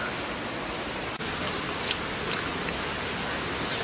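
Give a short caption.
Steady outdoor background hiss.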